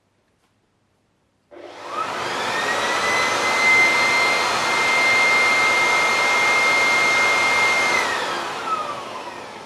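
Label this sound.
air blower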